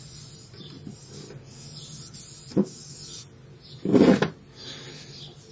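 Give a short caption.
Hands handling the plastic frame of an HP 17A toner cartridge.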